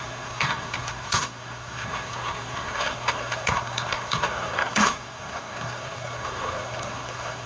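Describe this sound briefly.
Computer keyboard typing: scattered key clicks, some in quick runs of three or four, over a faint steady low hum.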